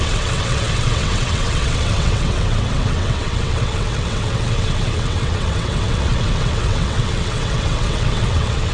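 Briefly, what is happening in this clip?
A vehicle engine idling steadily.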